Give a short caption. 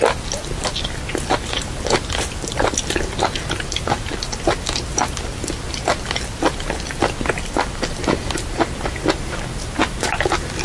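Close-up chewing of raw octopus tentacles: a dense, irregular run of sharp mouth clicks and smacks as the rubbery flesh is bitten and chewed.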